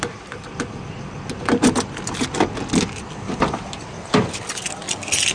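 Scattered clicks and knocks from handling things at a car's door and seat, with keys jangling. The loudest knock comes about four and a half seconds in.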